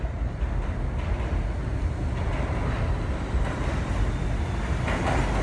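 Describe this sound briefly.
NYC subway D train, an R68 stainless-steel car set, pulling into an underground station. A heavy rumble of wheels on rail rises and stays loud with a few sharp high noises as it brakes.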